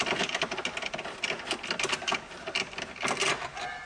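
Socket ratchet clicking in quick runs of strokes as an 8 mm radio-bracket bolt is backed out.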